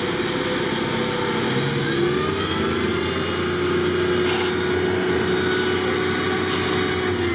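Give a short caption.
Off-road vehicle engines running and revving under load during a winch recovery of a heavy stuck vehicle, their pitch rising and falling.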